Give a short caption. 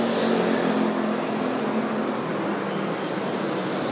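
Road traffic going by.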